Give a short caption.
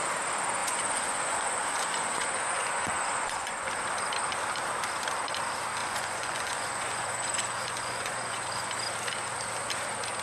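Steady rolling noise of a recumbent bicycle on a paved trail, its tyres on asphalt mixed with wind on the microphone. A steady high-pitched whine runs underneath, and a few sharp clicks and knocks from the bike break through.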